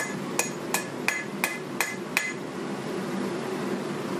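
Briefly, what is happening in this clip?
Blacksmith's hammer striking red-hot 1095 steel knife stock on an anvil.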